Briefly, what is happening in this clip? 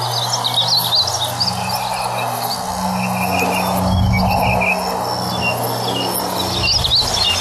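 Summer field ambience: insects trilling steadily.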